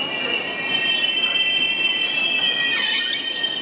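VR double-deck InterCity coaches rolling slowly past at the platform with a steady, high-pitched metallic squeal from the wheels. About three seconds in, a brief burst of higher, wavering squeals comes in over it.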